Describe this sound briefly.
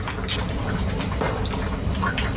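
Kitchen sounds.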